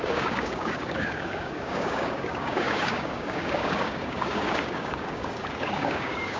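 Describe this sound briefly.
River water rushing and splashing close to the microphone.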